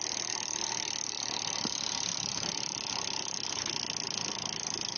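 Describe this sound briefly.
Vintage Mongoose BMX bike's spoked wheel spinning, its freewheel hub ratcheting steadily.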